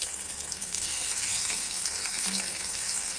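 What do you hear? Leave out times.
Batter-coated potato vadas deep-frying in hot oil in a steel kadhai.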